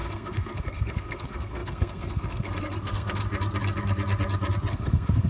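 Zhonglian mini ceiling fan running in reverse: a steady motor hum with the rush of air from its spinning blades. Near the end, the fan's airflow buffets the microphone with a rapid low fluttering.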